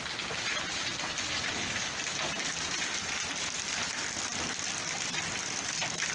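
Heavy rain falling steadily, an even hiss with faint scattered drop ticks.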